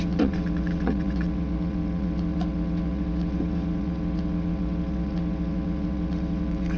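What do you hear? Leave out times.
Steady electrical mains hum.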